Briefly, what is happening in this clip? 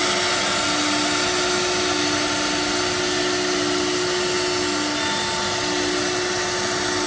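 Holztek R1325 3BF CNC nesting router cutting board, its spindle and dust extraction running.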